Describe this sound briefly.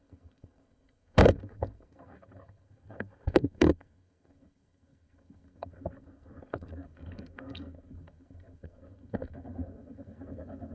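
Band-powered speargun fired underwater.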